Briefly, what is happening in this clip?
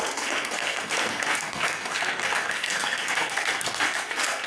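Audience applauding steadily.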